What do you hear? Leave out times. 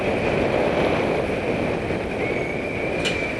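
Wind rushing over a helmet-mounted camera's microphone, mixed with the hum of road-bike tyres on asphalt, while riding at speed.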